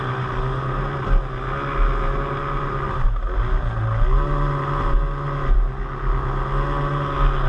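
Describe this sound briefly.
Yamato racing outboard motor on a small hydroplane running at speed, mostly steady, its pitch dipping briefly several times and climbing back, with wind and water rush.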